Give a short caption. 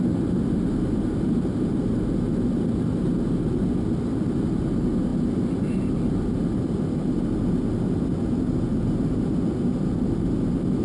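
Steady low drone inside an airliner cabin in flight: engine and airflow noise heard from a window seat.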